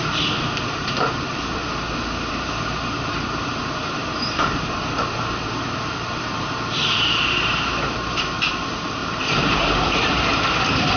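Interior of a stopped Nankai commuter train: a steady low hum with a few short air hisses and sharp clicks, then the car's passenger doors slide open about nine and a half seconds in.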